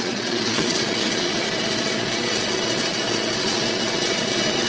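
Electric motor and pump of a diesel fuel filter cart running steadily, pumping diesel through the pre-filter and coalescing modules: a constant mechanical hum and whir that does not change.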